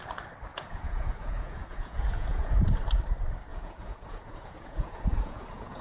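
Low rumble with a few faint, scattered clicks, the handling noise of a paper receipt and the recording device held in hand.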